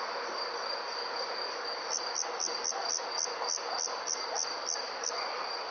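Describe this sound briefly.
Evening insect chorus.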